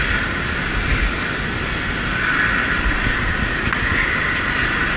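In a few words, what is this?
wind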